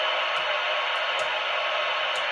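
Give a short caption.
Static from a Realistic TRC-474 CB radio's speaker.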